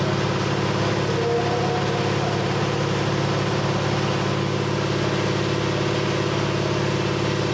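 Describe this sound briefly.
A steady mechanical drone made of several constant low tones, unchanging in pitch or level, like a machine or engine running at idle.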